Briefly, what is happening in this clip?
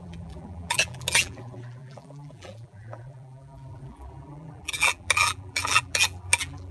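Metal ladle clinking and scraping against the inside of an earthenware mortar as pounded salad is stirred and scooped out.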